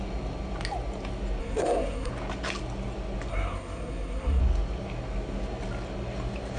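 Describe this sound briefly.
Close-miked mouth sounds of a man chewing a mouthful of food with his mouth closed: quiet wet chewing with a few sharp smacks or clicks.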